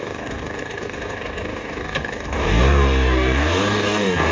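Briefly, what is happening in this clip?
Yamaha TDR 125's two-stroke single-cylinder engine idling.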